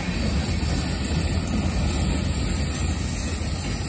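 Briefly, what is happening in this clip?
Freight cars (boxcars, tank cars and autoracks) rolling past on the rails: a steady low rumble of wheels on track that slowly fades.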